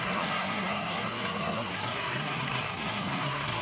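Several full-size demolition derby cars' engines running and revving together, their pitch rising and falling as the cars manoeuvre in the dirt arena.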